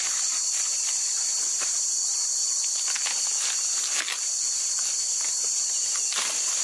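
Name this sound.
insects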